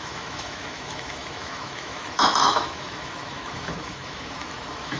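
Kitchenware clattering: two quick, ringing clinks about two and a half seconds in, over a faint steady hiss.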